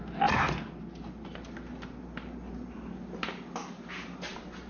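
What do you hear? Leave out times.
Plastic intake manifold knocking and clicking against the engine and its hoses as it is worked free and lifted out.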